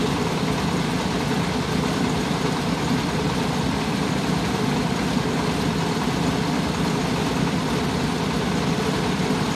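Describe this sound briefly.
Mobile rice huller (selep keliling) running steadily, its engine and milling machinery making a constant loud din as unhulled rice is milled.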